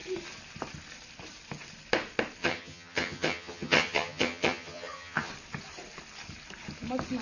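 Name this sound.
frying pan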